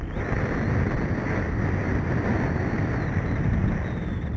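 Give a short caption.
Wind rushing over the camera microphone, with a snowboard's edge scraping over groomed snow during a fast downhill run.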